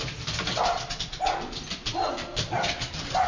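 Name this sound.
dog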